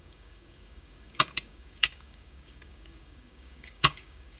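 A few sharp clicks and taps as an Eclipse CS3 mech frame and its grip panels are handled and fitted: two quick clicks about one and a half seconds in, a louder one at two seconds, and another near the end.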